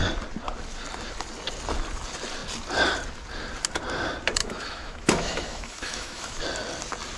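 Mountain bike ridden uphill on dirt forest singletrack: tyre noise and small rattles and clicks from the bike, with the rider's breaths every few seconds. One sharp click comes about five seconds in.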